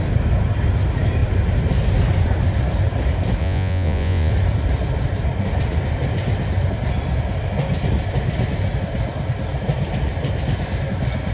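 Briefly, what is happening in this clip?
A TasRail freight train rolling past: a steady, loud, low rumble of wheels on the rails.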